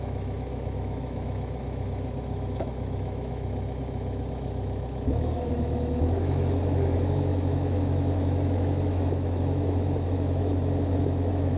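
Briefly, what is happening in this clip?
Small crawler dozer's diesel engine running, heard from the operator's seat.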